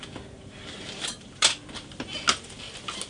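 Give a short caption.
Plastic bag being slit open and handled: light crinkling with a few sharp ticks and crackles, irregularly spaced.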